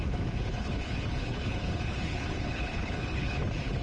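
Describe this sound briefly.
Farm tractor running steadily at working speed, a loud rumbling drone with several steady whines on top.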